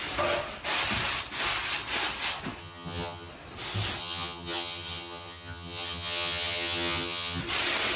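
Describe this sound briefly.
Thin clear plastic bag rustling and crinkling in irregular bursts as it is shaken out and gathered up in the hands.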